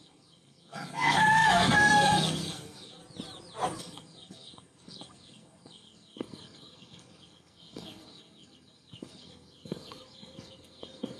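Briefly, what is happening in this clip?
A rooster crowing.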